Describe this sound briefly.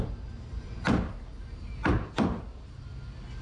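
Hammer blows driving nails through a wooden hull plank into the schooner's frames.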